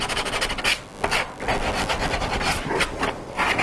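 A hand tool rubbing and scraping over the freshly machined edge of a pocket in myrtle wood in quick repeated strokes, taking off the burr left by the router cut.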